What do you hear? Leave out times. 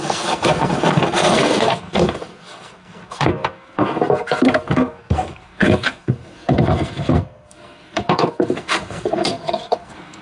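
Handling noise as a portable single-burner induction cooktop and its power cord are unpacked and set down on a hard counter.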